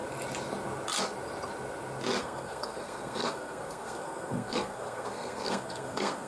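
Chewing crunchy takuan (yellow pickled daikon radish): a sharp crunch about once a second, some eight times.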